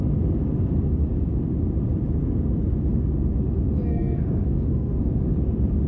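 Steady low rumble of an Airbus airliner's engines and rushing air, heard inside the passenger cabin during the climb after takeoff.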